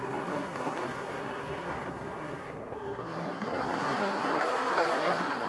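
Airflow rushing over the microphone of a camera on a paraglider in flight just after launch: a steady, noisy rush that grows louder past the middle.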